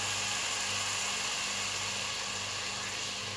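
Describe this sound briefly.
Semolina roasted in hot ghee sizzling and hissing as water is poured in.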